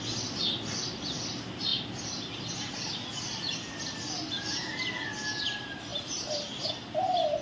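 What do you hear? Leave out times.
Many birds chirping continuously in quick, high, short notes.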